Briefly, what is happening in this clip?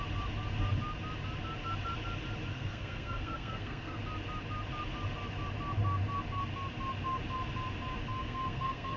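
Glider variometer beeping steadily over the hiss of cockpit airflow.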